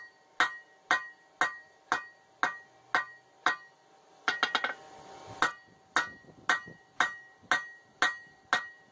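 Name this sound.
anvil hammering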